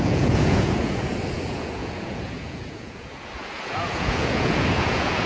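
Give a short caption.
Sea waves breaking and washing over a pebble beach, with wind buffeting the microphone.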